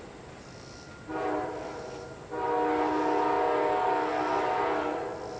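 Amtrak P40 diesel locomotive's air horn, heard from down the line, sounds a short blast about a second in and then a long blast of about two and a half seconds, which fades away.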